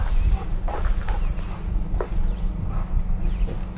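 Footsteps on a dirt path, with a few faint knocks and scuffs over a steady low rumble.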